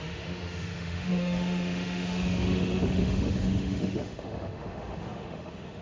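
Vintage open-wheel racing car's engine running at steady revs as the car passes on a snow track, growing louder and then dropping away sharply about three and a half seconds in as it heads off.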